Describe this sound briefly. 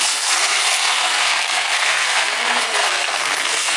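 Sweet rice sizzling and crackling in a hot stainless steel pan while a metal spoon stirs it, clinking and scraping against the pan.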